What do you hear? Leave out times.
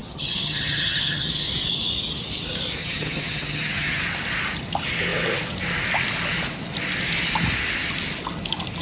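Water splashing as hands throw water from a small inflatable paddling pool onto a face.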